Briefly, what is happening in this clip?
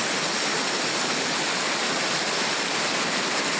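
Fast-flowing flash floodwater rushing and churning, a steady rush with no letup, with a thin, steady high tone above it.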